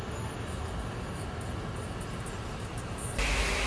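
Steady low rumble of a hybrid car heard from inside its cabin as it rolls slowly. A little before the end the sound changes abruptly to a louder hiss with a deeper rumble.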